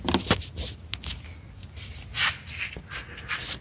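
Scattered scratchy rustles and light clicks of handling noise as someone moves about inside a car with a handheld camera.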